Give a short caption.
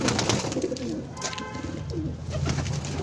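Domestic pigeons cooing in a loft, many soft overlapping low coos, with a few higher chirping calls and two sharp knocks.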